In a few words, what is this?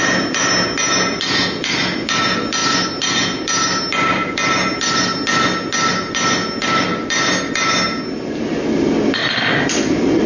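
hammer on anvil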